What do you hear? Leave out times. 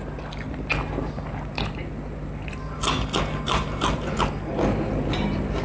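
Close-miked eating sounds: fingers picking apart curried bhola fish and a mouth chewing, with scattered wet clicks and smacks.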